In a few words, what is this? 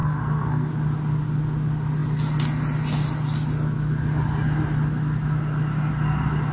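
room tone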